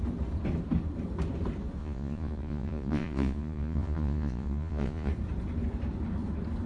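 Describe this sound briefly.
Ravenglass & Eskdale 15-inch-gauge railway carriage running along the line, heard from on board: a steady low rumble of wheels on track with scattered clicks from rail joints.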